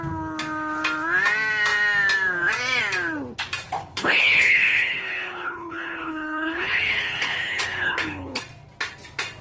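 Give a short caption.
Domestic cat caterwauling.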